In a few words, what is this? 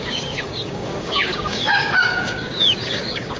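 chicken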